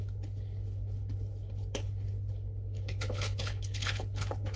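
Baking-paper liners in metal baking tins rustling and crinkling as dough is pressed into them by hand, with a few light knocks, over a steady low hum. The rustling is busiest in the second half.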